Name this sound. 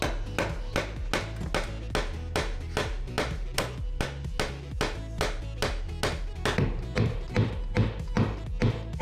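hammer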